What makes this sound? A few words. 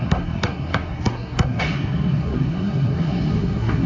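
cleaver chopping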